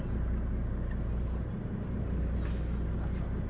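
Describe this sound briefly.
Steady low engine rumble of the charter fishing boat.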